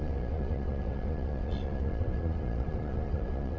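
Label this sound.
diesel locomotive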